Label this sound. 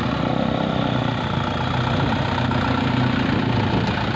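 truck engine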